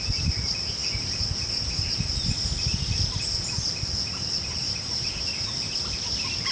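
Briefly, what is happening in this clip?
Steady high-pitched insect chorus, with faint bird chirps now and then.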